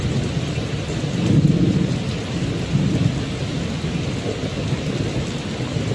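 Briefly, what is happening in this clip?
Steady rain.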